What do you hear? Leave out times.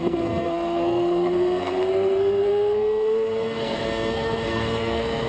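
Supersport race motorcycle engine running hard high in the rev range, around 12,000 to 14,000 rpm, in third gear through a corner.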